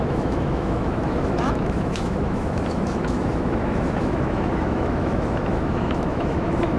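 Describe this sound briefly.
Steady outdoor background noise with indistinct chatter of people nearby.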